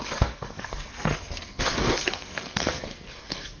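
Clear plastic comic bag rustling and crinkling as it and the comic are handled, in irregular bursts with small clicks, loudest about two seconds in.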